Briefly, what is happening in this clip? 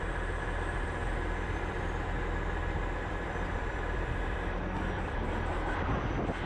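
Heavy truck diesel engine running steadily.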